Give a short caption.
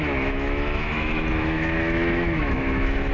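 KTM RC sportbike's single-cylinder engine pulling up through the gears.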